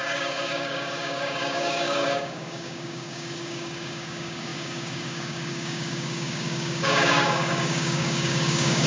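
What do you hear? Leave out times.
Florida East Coast Railway diesel freight locomotives approaching and growing steadily louder, with the lead unit's air horn sounded for the grade crossing.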